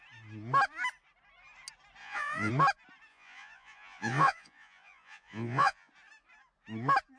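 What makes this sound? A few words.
goose call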